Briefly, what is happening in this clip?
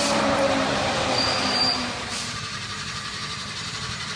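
Fuel pump dispensing heating oil into a drum: the pump motor hums steadily while oil rushes through the nozzle.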